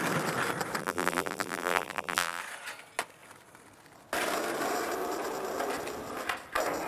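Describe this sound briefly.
Skateboard rolling on concrete, the wheels giving a loud steady rumble broken by sharp clacks and knocks of the board popping and landing.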